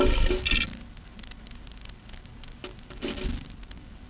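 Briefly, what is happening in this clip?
A chickadee scratching and tapping at a wooden nest box: faint clicks and scrapes throughout.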